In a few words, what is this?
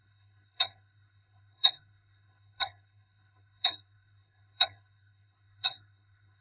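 clock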